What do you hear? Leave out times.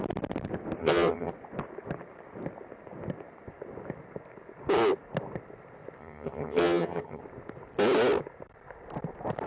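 Channel catfish croaking underwater.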